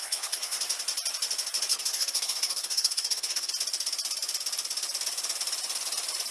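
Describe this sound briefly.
Gauge 1 live-steam model locomotives: a fast, even stream of exhaust beats over steam hiss.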